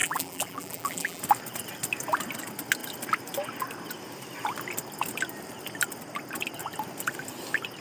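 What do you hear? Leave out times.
Water trickling and dripping off a fishing net trap as it is lifted out of a river.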